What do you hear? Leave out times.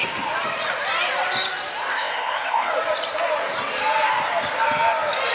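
Basketball being dribbled on a hardwood court, heard as repeated sharp bounces, over the murmur of crowd and player voices echoing in an arena.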